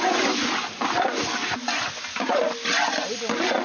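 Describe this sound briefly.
Mutton and masala frying in ghee in a large pan, stirred and scraped with a wooden paddle: repeated scraping strokes over a sizzle.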